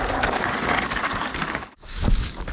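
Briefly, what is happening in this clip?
Downhill mountain bike passing over a dry, dusty dirt trail.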